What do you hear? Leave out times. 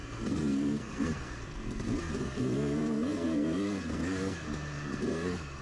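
Yamaha two-stroke dirt bike engine revving up and down again and again as it is ridden hard, heard close from the bike's own onboard camera.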